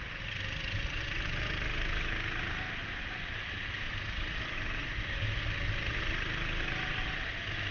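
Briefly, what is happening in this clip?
Rental go-karts racing on an indoor track, heard from on board one of them: a steady engine rumble whose pitch rises and falls with the throttle.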